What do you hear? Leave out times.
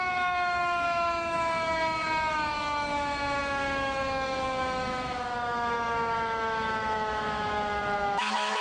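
Fire engine sirens wailing as the trucks pass.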